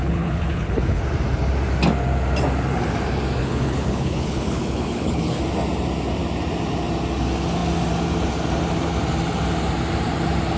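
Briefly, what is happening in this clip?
Hitachi ZX290LC-5B excavator's Isuzu diesel engine running steadily.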